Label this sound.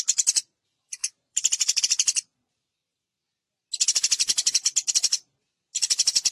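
sparrow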